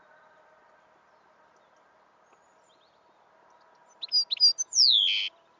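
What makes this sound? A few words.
goldfinch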